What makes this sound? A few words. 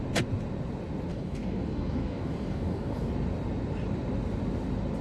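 car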